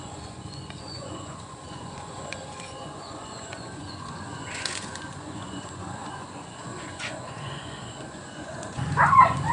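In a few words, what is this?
animal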